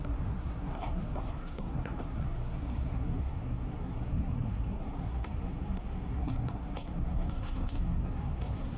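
Small scattered clicks and scrapes of plastic being handled as a black plastic spindle is fitted into a roll of label paper, a little busier near the end, over a steady low background hum.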